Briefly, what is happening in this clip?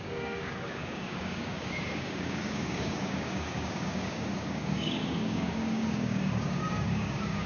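Steady road traffic noise: passing vehicles' engines and tyres.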